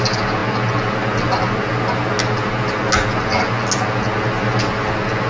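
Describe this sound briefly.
Scattered light clicks and taps.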